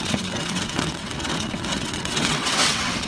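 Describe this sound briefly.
Wire shopping cart rolling across a hard store floor, rattling steadily, with footsteps and scattered sharper knocks.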